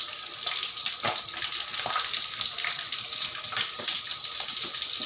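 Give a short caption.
Fish frying in hot oil in a wok.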